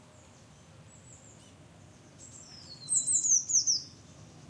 One little bird sings during a warm winter morning. Recorded near Aceña de la Borrega (Extremadura, Spain) using Audiotechnica BP4025 into Sound Devices Mixpre-3.